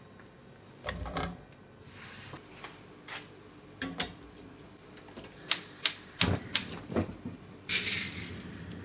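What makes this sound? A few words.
kitchen knife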